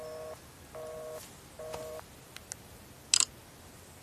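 Telephone busy tone after a call is hung up: three short two-note beeps, about one a second. Then, about three seconds in, a short hiss.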